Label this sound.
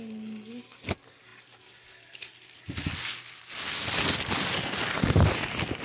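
rustling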